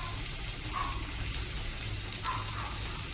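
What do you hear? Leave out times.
Spiced chicken sizzling steadily in oil and butter in a pan while crumbled boiled potato is added, with small faint taps now and then.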